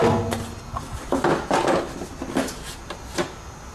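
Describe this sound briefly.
Black plastic battery-box lid being lifted off and handled.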